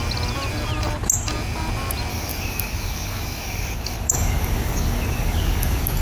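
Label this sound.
songbird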